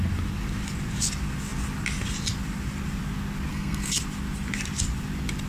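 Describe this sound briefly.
Magic: The Gathering trading cards handled one by one: soft, scattered clicks and short scrapes as cards slide off the stack, about a dozen over the stretch, over a faint steady hum.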